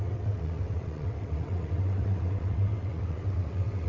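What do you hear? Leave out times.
Engine of a Vector self-propelled sprayer running steadily, heard from inside the cab as a low, even drone.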